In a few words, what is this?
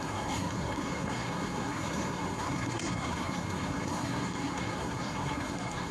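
rooster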